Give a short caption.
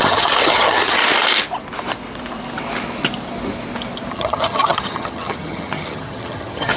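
Metal clinks and rattles from rusty bicycles being handled and moved by hand.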